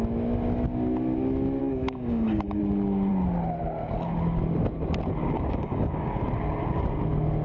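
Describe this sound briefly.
2002 Honda S2000's 2.0-litre inline-four engine driven hard, its note rising and falling over and over with throttle and gear changes.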